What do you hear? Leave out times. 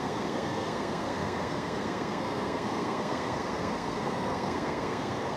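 Steelhead Falls, a wide waterfall on the Deschutes River, giving a steady rush of white water pouring over rock ledges into a churning pool.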